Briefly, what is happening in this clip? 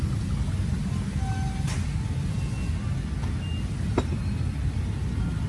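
Steady low rumble of road traffic.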